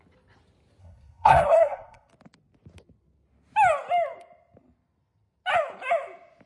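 Beagle puppy barking in three loud bursts about two seconds apart, each bark starting high and dropping in pitch, the second and third doubled. These are warning barks at an unfamiliar object.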